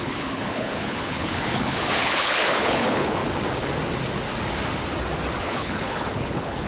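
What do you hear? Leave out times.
Twin jet engines of an F/A-18 on the carrier catapult at full power.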